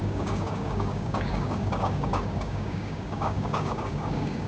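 Felt-tip marker writing on a sheet of paper: faint, short scratching strokes of the tip.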